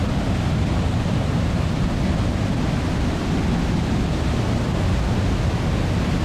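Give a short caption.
Waterfall and fast-flowing river water rushing: a steady, deep rush with no break.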